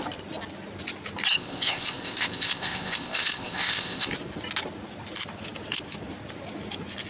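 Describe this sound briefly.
Serrated kitchen knife clicking and scraping against raw green banana peel and a stone countertop while the bananas are trimmed and peeled.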